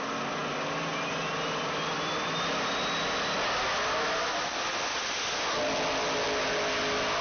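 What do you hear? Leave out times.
Two drag cars.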